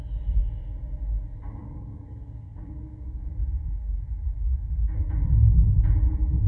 Klaipėda, Lithuania, pier's metallic
contact microphones upon a metallic construction on a pier
5 May 2016, 17:35